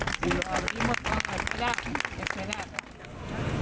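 A small group applauding, with irregular hand claps and voices mixed in; the clapping stops about three seconds in.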